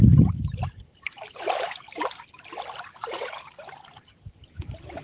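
Small waves lapping on a sandy lake shore: a run of soft washes and splashes one after another, fading near the end. It opens with about a second of low wind rumble on the microphone.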